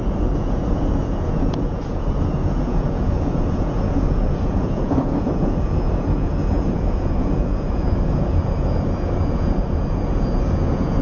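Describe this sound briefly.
Interior running noise of a Rotem Silverliner V electric commuter railcar at speed: a steady, heavy rumble of wheels on rail.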